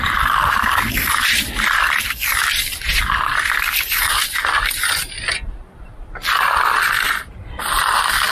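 A steel hand edging tool scraping along the edge of a freshly floated concrete slab while the edge is touched up. There is a long run of back-and-forth strokes, then two short strokes near the end.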